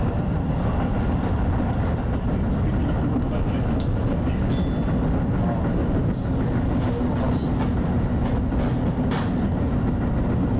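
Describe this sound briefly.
Keio Line electric train running along the track, heard from inside the front car: a steady, loud low rumble of wheels and traction motors, with occasional faint clicks of wheels over rail joints.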